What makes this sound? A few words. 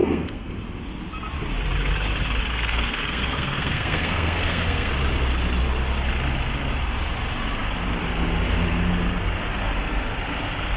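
street traffic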